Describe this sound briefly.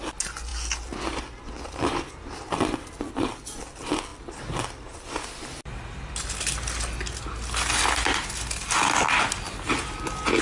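Close-up crunching and chewing of crumbly white ice.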